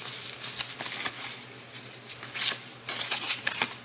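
Cardboard trading cards being slid one at a time off a hand-held stack, giving short papery flicks and scrapes over a low steady hum. The loudest flick comes a little past halfway through.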